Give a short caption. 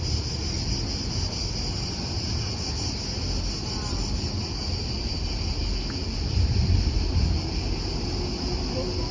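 Cicadas chirring in a steady, high, continuous drone, with an uneven low rumble underneath.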